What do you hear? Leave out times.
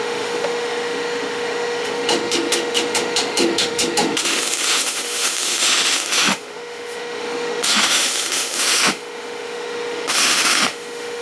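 Stick (electrode) welding arc crackling and hissing in short bursts that start and stop repeatedly, as screws are tacked together onto thin sheet steel, with a steady hum underneath.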